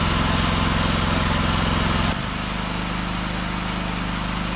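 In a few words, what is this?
small engine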